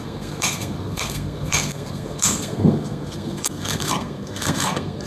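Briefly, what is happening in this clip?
Scissors snipping and crinkling the plastic wrapping of a pack of lavash flatbread: a run of sharp snips and clicks, with longer rustles of the film. This follows a stretch of faint steady background noise.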